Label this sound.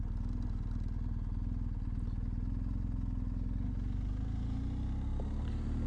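motorcycle engine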